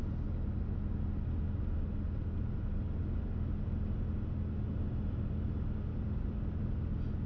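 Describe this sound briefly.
Steady in-cab drone of a Ram 3500 pickup truck cruising on the open road: engine and tyre noise under a constant low hum.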